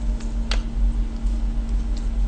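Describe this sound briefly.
Workshop room tone: a steady low hum and rumble, with four or five faint sharp clicks scattered through it.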